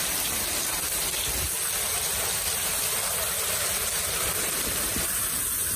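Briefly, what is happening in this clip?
Heavy rain pouring steadily, a dense even hiss of a downpour on the street.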